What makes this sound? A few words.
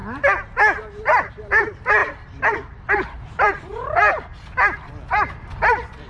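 dog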